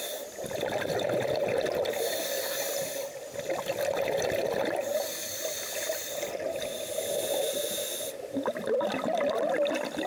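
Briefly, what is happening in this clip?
Scuba diver breathing underwater through a regulator.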